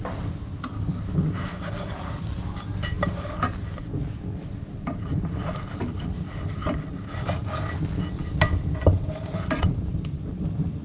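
Slotted spatula scraping and knocking against a nonstick frying pan as slices of garlic bread are turned and pressed, with a faint sizzle over a steady low hum. The sharpest knocks come near the end.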